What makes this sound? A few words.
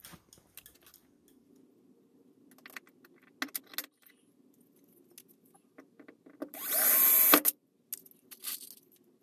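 drill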